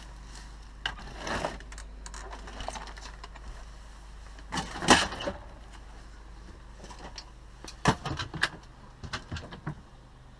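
Scattered clicks, knocks and rustles of things being handled in a small room, over a faint steady low hum. A run of sharp clicks and knocks about seven and a half to nine and a half seconds in comes from the catches and gas-strut lift-up doors of overhead cabinet lockers being opened.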